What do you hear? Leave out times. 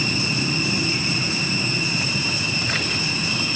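Insects droning steadily in a single high, unbroken whine with overtones, over a low steady background noise.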